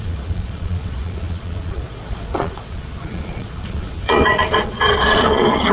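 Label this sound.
metal tools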